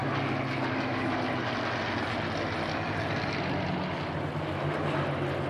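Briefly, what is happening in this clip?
Several Hawker Hurricanes' Rolls-Royce Merlin V12 piston engines running as the formation flies past: a steady, loud engine note whose pitch drifts slightly as the aircraft move.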